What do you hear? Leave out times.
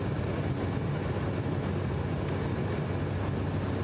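Steady cabin noise of a jet airliner in flight: the engines and rushing air heard from inside the cabin.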